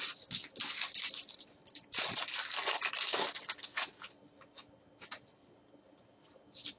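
Foil wrapper of a trading card pack crinkling and then tearing open, loudest from about two to three and a half seconds in. Faint clicks of cards being flicked follow.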